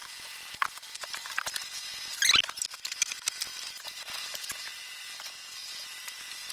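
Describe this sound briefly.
Scattered knocks and clicks of wooden slats, dowels and pipe clamps being handled during a glue-up, over a steady hiss.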